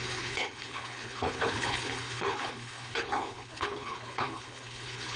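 Scrambled eggs, chicken strips and sausage sizzling in a stainless steel frying pan, with a spatula scraping and knocking against the pan bottom about once a second.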